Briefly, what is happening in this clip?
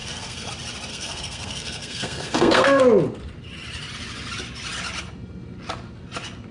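Mini RC crawler's RC4WD micro electric motor and gear drivetrain whirring steadily under load as the truck climbs a steep plank.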